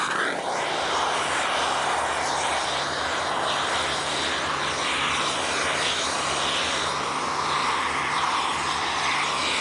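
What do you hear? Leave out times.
Steam weeder spraying hot water at 120 °C and 400 PSI through a hooded wand onto weeds: a loud, steady hiss over the hum of the unit's engine-driven pump.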